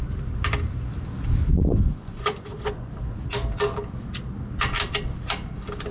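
A 3/8-inch ratchet with a socket on an oil pan drain plug, clicking in short irregular runs as it is worked back and forth to loosen the plug. A low thump comes about one and a half seconds in and is the loudest sound.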